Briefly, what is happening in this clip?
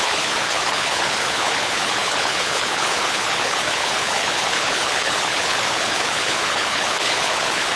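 Light rain falling steadily, an even hiss of drops with a few sharper drips standing out now and then.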